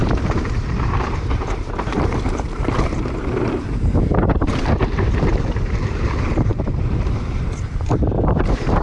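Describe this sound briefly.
Downhill mountain bike running fast down a dirt and gravel trail: a steady rush of wind on the microphone and tyre rumble, with frequent short knocks and clatter from the bike over bumps.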